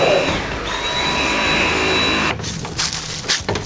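A vacuum cleaner running with a steady whine that dips briefly in pitch about half a second in. It cuts off abruptly after about two and a half seconds, followed by a few scattered knocks and clicks.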